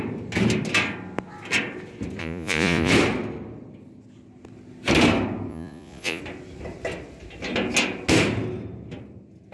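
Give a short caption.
Irregular thuds and knocks on a Piaggio Ape pickup's sheet-steel platform floor, about ten in all, some ringing briefly.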